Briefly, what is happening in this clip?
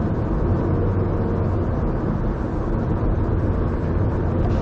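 Car driving on town streets, heard from inside the cabin: a steady low rumble of engine and tyre noise, with a few faint brief higher sounds.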